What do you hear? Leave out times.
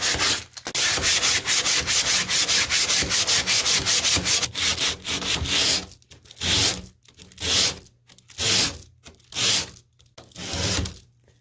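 Hand sanding the wooden frame of an antique washstand with a sanding sponge to scuff the old finish before painting.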